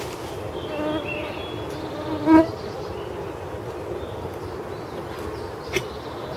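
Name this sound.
insects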